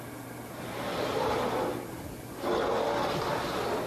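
Carpet-covered cabinet of a Peavey 300 Series Monitor amplifier head scraping on a table as it is turned around by hand: two soft scraping sounds of about a second each, over a steady low hum.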